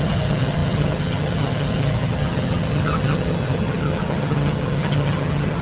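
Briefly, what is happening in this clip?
Pitts S-1S biplane's engine running at low power with its propeller, a steady low rumble through the landing and rollout.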